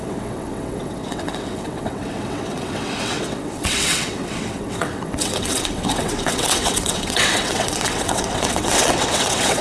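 Clear plastic film wrapped around a metal award plaque crinkling and rustling as hands grip and lift it, starting about three and a half seconds in, with scattered sharp clicks.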